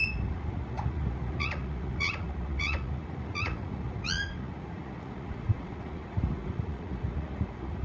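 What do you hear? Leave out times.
Alexandrine parakeet calling in short, scattered chirps and whistles.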